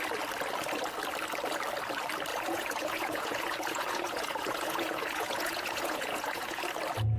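A cat urinating in a litter box filled with pellet litter: a steady trickle that runs on for several seconds.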